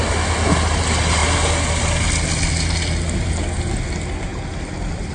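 Pickup truck engine running steadily as it hauls a boat trailer out of the water up a launch ramp, with water washing and draining off the trailer and boat. The sound cuts off suddenly at the end.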